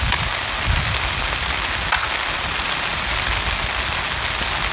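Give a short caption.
Electric staple gun firing staples through plastic sheeting into a wooden board.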